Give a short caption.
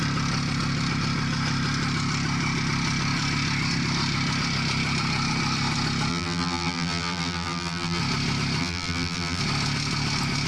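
IZh Planeta 4 motorcycle's single-cylinder two-stroke engine running steadily.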